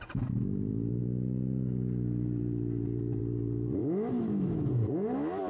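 Sport motorcycle engine being started and caught, idling steadily for a few seconds, then revved in quick throttle blips from about three and a half seconds in, each blip a rising then falling pitch.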